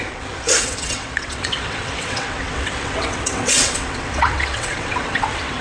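Soaked rice scooped by hand out of a steel bowl of water: water dripping and splashing back into the bowl, with a few louder wet splashes, the loudest about three and a half seconds in.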